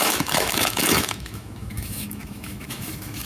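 Foil wrapper of a hockey card pack crinkling and tearing as it is ripped open by hand, stopping about a second in.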